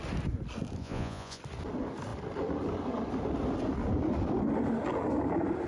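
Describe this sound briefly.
Two-man crosscut saw rasping through a log.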